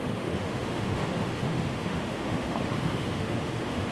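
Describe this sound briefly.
Steady rushing water noise, like a stream flowing.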